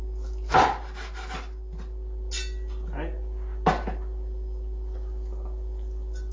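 Meat cleaver chopping through a baked chicken onto a wooden cutting board: two sharp chops about three seconds apart, the first the louder and followed by a few lighter knocks, over a steady hum.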